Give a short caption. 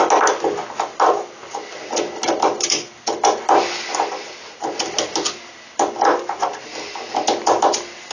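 A nut driver unscrewing the four small bolts from a JBL 2412 compression driver, with a run of short metallic clicks and clinks as the tool turns and the loose bolts are handled and set down on a wooden bench.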